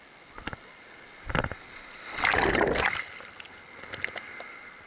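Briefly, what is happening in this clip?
Surf water splashing and sloshing against an action camera held in the waves and dipped underwater.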